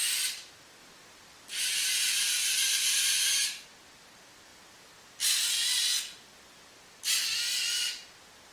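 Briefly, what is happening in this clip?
Lego Mindstorms NXT servo motors whirring through their plastic gears in four separate runs, each set off by a button tap on the controlling phone.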